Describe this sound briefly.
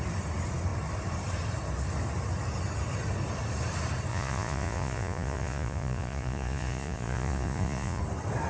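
Freight cars rolling past close by: a steady low rumble of steel wheels on rail.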